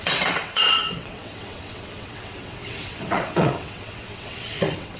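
Red silicone spatula scraping and knocking against a nonstick frying pan as chopped spinach and garlic are stirred: a few separate strokes, two near the start and several more in the second half.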